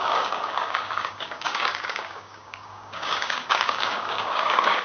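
Plastic snack wrappers rustling and crinkling as packets are rummaged out of a bag and put down on a table, in two long spells with a short lull in between.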